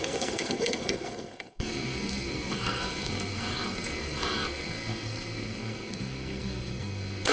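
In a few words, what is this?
bow shot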